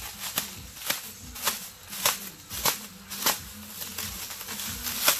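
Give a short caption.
Bubble wrap and plastic stretch wrap being pulled and torn off by hand, crinkling with many sharp, irregular crackles and snaps, over a low steady hum.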